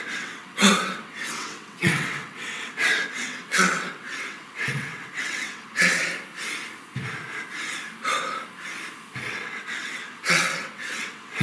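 A man breathing hard under heavy exertion during kettlebell dead high pulls: sharp breaths in and out about once a second, in time with the reps, with a low thump every two to three seconds.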